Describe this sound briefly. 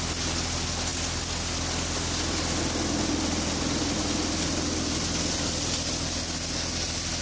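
Balwan Hadamba thresher running steadily while it threshes pigeon pea (tur): a constant machine drone with a low hum and no breaks.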